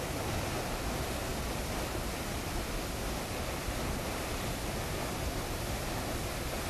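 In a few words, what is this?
waterfall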